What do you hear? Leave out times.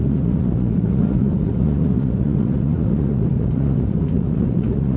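Jet airliner cabin noise during the climb after takeoff: a steady, deep rumble of the engines and rushing air, heard from inside the passenger cabin.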